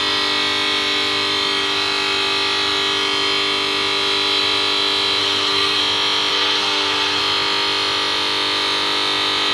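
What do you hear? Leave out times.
OMC Titan 3500 five-axis CNC bridge saw cutting a bevel along a stone slab with its tilted diamond blade: a loud, steady high whine.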